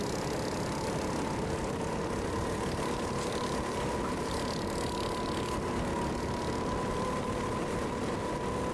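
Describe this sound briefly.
A go-kart's 270 cc four-stroke engine running under load, heard on board, its note drifting slightly up and down as the kart laps the track.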